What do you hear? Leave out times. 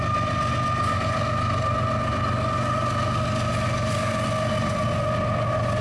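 CSX diesel freight locomotives passing: a steady low engine rumble under a sustained high tone that falls slowly in pitch.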